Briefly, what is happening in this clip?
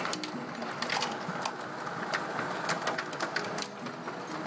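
Heavy hail pelting pavement and a parked car: a dense, steady clatter of countless small impacts, with many sharper individual cracks as stones strike hard surfaces.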